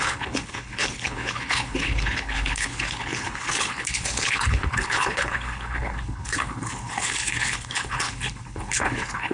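Someone eating fried chicken: crunchy bites and chewing, with scattered short clicks and taps, the sharpest about eight and a half seconds in.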